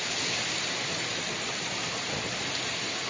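Heavy rain pouring onto a flat rooftop: a dense, steady hiss that starts abruptly just after the beginning and holds at an even level.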